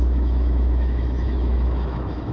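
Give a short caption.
Steady low rumble. It dips briefly.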